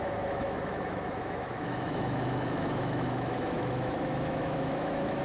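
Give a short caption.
Go-kart engine running under the driver.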